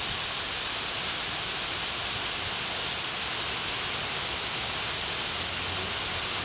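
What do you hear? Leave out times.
Floodwater pouring over stone walls and terraced rock ledges, a steady loud rush of falling water.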